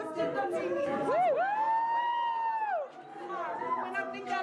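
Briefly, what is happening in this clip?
A cappella group singing sustained backing chords over beatboxed vocal percussion.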